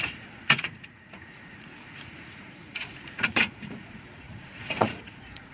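Scattered sharp clicks and knocks, about seven in all, from a fishing net and paddle being handled against a small boat's bow.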